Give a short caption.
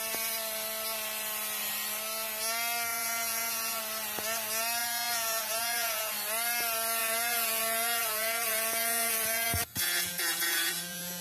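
Cordless mini rotary grinder running with a bristle brush against a wooden tabletop.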